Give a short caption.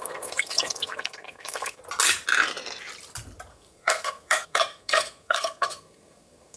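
Kitchen handling sounds.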